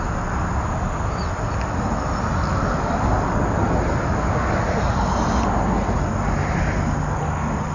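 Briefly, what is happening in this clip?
Outdoor open-air ambience: a steady wash of distant voices and a low hum, with insects chirping faintly.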